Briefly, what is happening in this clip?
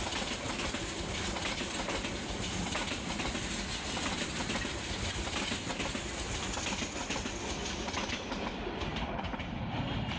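Bangladesh Railway intercity passenger train passing at speed close by, its coach wheels clattering over the rail joints in a dense run of clicks over a steady roar.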